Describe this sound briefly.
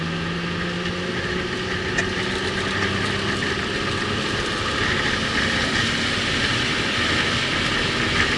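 Car engine pulling hard on a track-day lap. Its pitch climbs slowly and steps to a new pitch several times.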